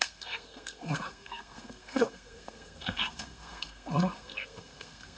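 About four short vocal sounds, several falling in pitch, with a few light clicks between them.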